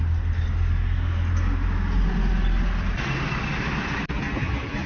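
Road traffic with a heavy truck passing close by: a loud low rumble for about the first three seconds, then a steadier wash of traffic noise.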